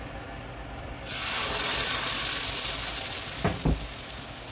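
Green tomatillo sauce poured into a hot, oiled frying pan, bursting into a loud sizzle about one and a half seconds in that eases off over the next two seconds. Two sharp knocks come close together about three and a half seconds in.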